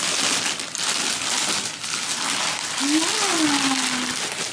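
Plastic packaging crinkling and rustling as it is handled and pulled open, with a drawn-out delighted vocal 'ooh' about three seconds in that rises and then falls in pitch.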